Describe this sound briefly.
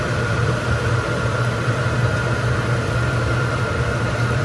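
Egg-dipped bread frying in oil in a pan, sizzling steadily, under a constant low machine hum with a thin steady tone above it.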